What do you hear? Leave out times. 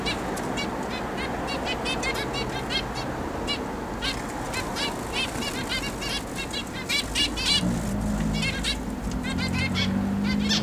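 Several zebra finches giving short, nasal calls in quick, overlapping succession.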